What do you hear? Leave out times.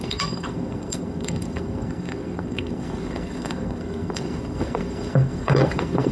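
A baby chewing a mouthful of food.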